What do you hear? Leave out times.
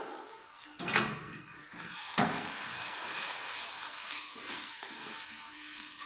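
A spatula stirring and scraping thick onion-tomato masala with spice powders in a stainless steel kadai, knocking against the pan a few times, over a faint sizzle of the frying mixture.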